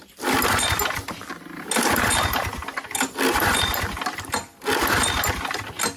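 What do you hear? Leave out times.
Briggs & Stratton engine of a Toro Recycler lawn mower being pull-started again and again.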